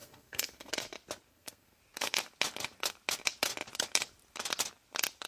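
Popcorn kernels popping while being cooked: rapid, irregular sharp pops, sparse at first and coming thick and fast from about one and a half seconds in.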